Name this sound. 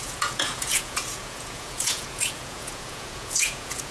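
slime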